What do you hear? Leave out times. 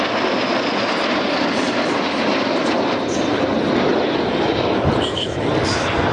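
A formation of Aero Vodochody L-39 Albatros jet trainers flying past, the steady rushing noise of their turbofan engines filling the sound.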